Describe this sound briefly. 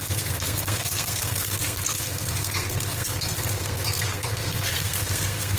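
Beaten eggs sizzling as they fry in hot oil in a black wok, with a metal spatula scraping and tapping against the wok as the egg is stirred and turned.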